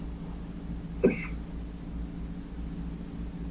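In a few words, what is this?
throat clearing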